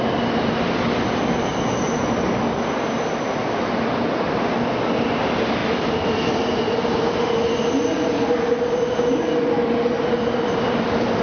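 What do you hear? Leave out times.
N700 series Shinkansen train running past.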